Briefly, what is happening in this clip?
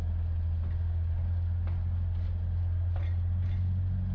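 Alishan Forest Railway train's diesel engine running steadily, heard from the driver's cab, with faint clicks from the track.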